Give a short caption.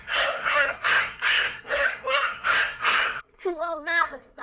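Two children imitating monkeys.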